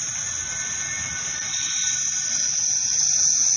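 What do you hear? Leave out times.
Miniature ride-on steam locomotive hissing steam loudly and steadily.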